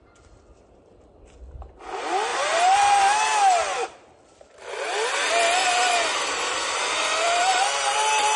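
Echo 18-inch battery-powered chainsaw: its electric motor whines up and winds down about one and a half seconds in, then starts again about four and a half seconds in and keeps running, dipping slightly in pitch as the chain cuts into the fallen pine.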